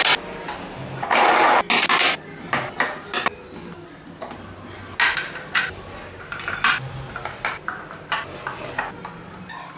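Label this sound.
model car parts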